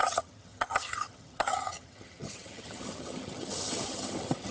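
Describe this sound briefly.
Spoon and metal camp pot clinking and scraping.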